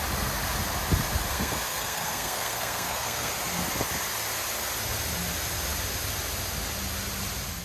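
Steady rushing of water pouring over a dam spillway, heard from a passing car, with low wind buffeting and road rumble under it. A few soft knocks, the sharpest about a second in; the sound fades out near the end.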